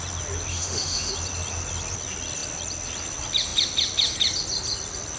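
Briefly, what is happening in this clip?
Outdoor ambience of birds calling in short rapid bursts, over a steady high-pitched drone of insects.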